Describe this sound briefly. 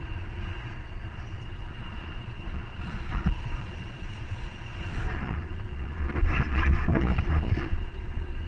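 Wind buffeting an action camera's microphone in flight under a paraglider.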